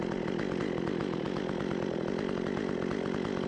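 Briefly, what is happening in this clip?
Stihl MS 193 two-stroke chainsaw revved up and down in three quick blips.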